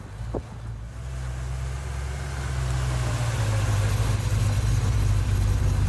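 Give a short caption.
1977 Chevy C10 pickup's engine and exhaust running at low speed as the truck moves slowly, with a low rumble.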